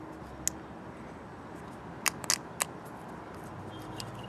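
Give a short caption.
Metal suspension ball joints clinking and knocking against each other as they are handled and fitted together, in scattered sharp clicks.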